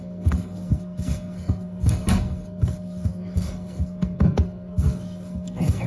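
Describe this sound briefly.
Hands kneading and patting soft biscuit dough on a floured wooden worktop: irregular soft thumps and rubbing. A steady low hum sits underneath throughout.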